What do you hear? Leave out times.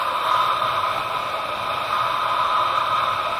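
Steady, loud scraping hiss of a rider sliding down the snow of an indoor ski slope, heard through an action camera's housing.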